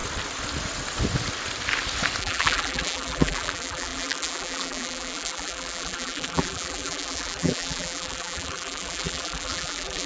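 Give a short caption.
Steady rumble and rushing noise from riding along a rough rural lane, picked up by the moving camera's microphone, with scattered knocks and rattles from bumps in the surface.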